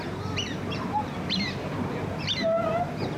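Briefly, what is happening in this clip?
Ducks calling.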